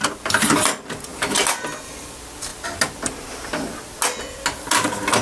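Sharp plastic clicks from a Harman Kardon DC520 cassette deck as a cassette is loaded into its second transport and the controls and tape mechanism are worked: about six separate clicks over a few seconds.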